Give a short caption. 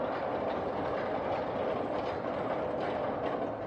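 Arrow Dynamics mine train roller coaster running along its steel track: a loud, steady rumble and clatter of the train's wheels on the rails.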